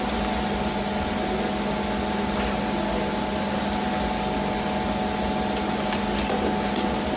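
Steady mechanical hum of a running kitchen appliance, with a couple of light clicks about six and a half seconds in.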